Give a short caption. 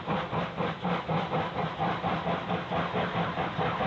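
Steam locomotive working along the line, its exhaust beats growing steadily louder and quicker as it comes closer.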